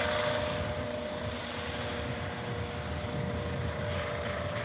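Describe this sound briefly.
Helicopter close by, its rotors and engine running steadily as it manoeuvres to land.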